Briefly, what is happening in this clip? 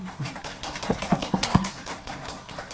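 Scattered clapping from a few people.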